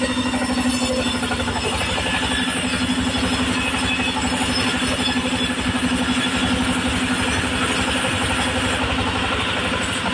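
Engine-driven circular sawmill running, with the engine's steady drone throughout. From about one and a half seconds in until shortly before the end the blade is cutting along a log, adding a harsh, rasping saw noise.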